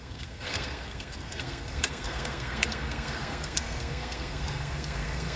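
Car running, heard from inside the cabin as a steady low engine and road rumble, with light ticks about once a second.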